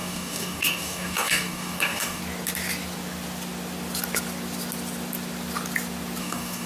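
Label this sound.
plastic tub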